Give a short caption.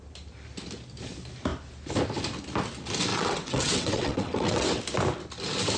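Die-cast toy monster trucks clattering and knocking against each other as a hand rummages through a pile of them.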